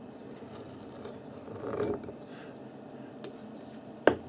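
A thin metal blade scraping and rubbing as it scoops excess epoxy off a steel flywheel rotor's rim, with a louder scrape about two seconds in. A small click and then a single sharp knock come near the end.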